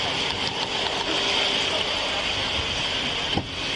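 Steady hum and hiss of a parked police car's engine idling, heard from inside the car through its dash camera. A faint voice is in the background, and a sharp click comes near the end.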